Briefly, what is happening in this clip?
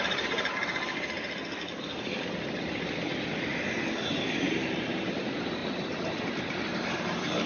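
A stream of Simson mopeds and scooters riding past, their small two-stroke single-cylinder engines buzzing together in a continuous blend, individual pitches rising and falling as each machine goes by.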